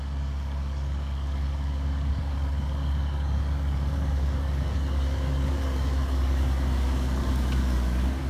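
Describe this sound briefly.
Doppstadt Trac 160 tractor's diesel engine running steadily under load while pulling a disc harrow through stubble. It grows steadily louder as the tractor comes close.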